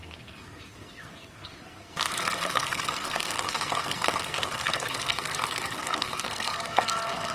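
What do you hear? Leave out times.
Starchy rice water pouring in a steady stream from the cooking pot into a steel bowl, splashing and frothing as the excess water is drained off the rice.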